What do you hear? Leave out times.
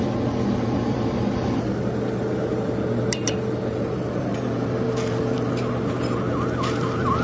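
Steady background hum with a few light metal clinks of a ladle and tumbler against a steel mixing bowl.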